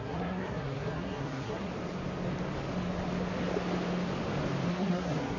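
Outboard engines of a center-console boat running at speed with a steady low drone, over the rush of spray and surf, with wind buffeting the microphone.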